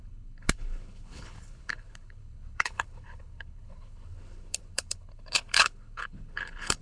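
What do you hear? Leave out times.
Ring-pull lid of a metal food can being lifted and peeled open by hand: a run of sharp metallic clicks and scrapes.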